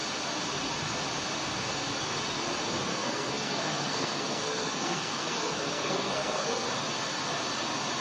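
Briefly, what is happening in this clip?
Steady jet engine noise played over the loudspeakers of an HO-scale model airport, with a faint murmur of visitors' voices beneath it.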